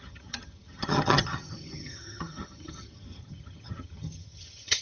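A transmission mainshaft assembly with its gears and synchronizers being set down and handled on a workbench. There is a loud metal clunk with brief ringing about a second in, then light rubbing and scraping, and a sharp click near the end.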